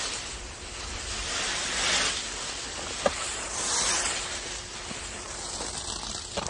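Water sprinkling from the rose of a plastic watering can onto plastic mulch and soil: a soft spray noise that swells and eases a few times as the can is swung along the row.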